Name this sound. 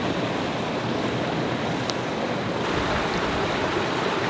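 stream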